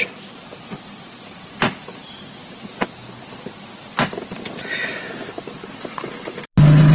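Two sharp clicks about two and a half seconds apart in a quiet BMW E23 735i cabin, then near the end a sudden cut to a steady hum of the car's straight-six engine idling, heard from inside the cabin.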